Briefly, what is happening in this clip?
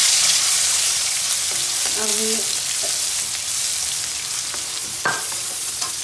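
Chopped red onion sizzling in hot oil in a non-stick kadhai, stirred with a spatula that clicks and scrapes against the pan.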